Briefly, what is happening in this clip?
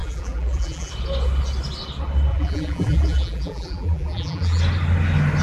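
Birds chirping over a steady low rumble.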